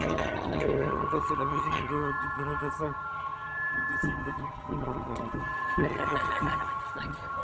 an improvised sound installation, Toulouse, France - An improvised sound installation of an artist in this wasteland
I was walking in this waste ground, and I met a sound installation with people talking and sharing this beautiful listening experience. During an exhibition outdoor #Creve Hivernale#
21 December 2017, 21:19